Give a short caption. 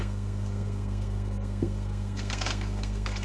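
Tarot cards being shuffled by hand.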